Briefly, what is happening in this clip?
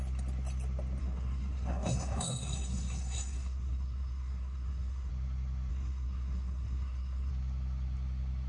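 Rollback tow truck's engine idling steadily, with the bed tilted down.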